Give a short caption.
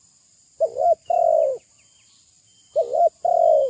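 Spotted dove cooing.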